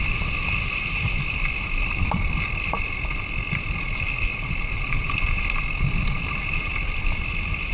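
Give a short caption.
Mountain bike riding down a dirt singletrack: a steady rumble of tyres over the trail, with scattered sharp clicks and knocks as the bike rattles over bumps.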